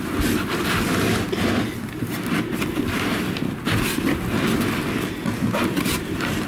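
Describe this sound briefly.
Cardboard box and packing material being handled: irregular scrapes, rubs and crinkles as flaps are pushed aside and foam and bubble-wrapped parts are moved about.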